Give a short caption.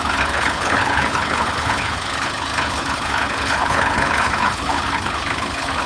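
Electric mini concrete mixer running, its drum turning and wet mortar tumbling and sloshing inside. The noise is steady.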